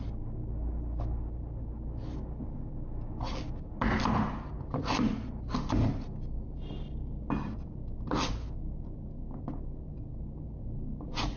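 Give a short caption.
Kitchen knife chopping firm produce on a thick wooden chopping board.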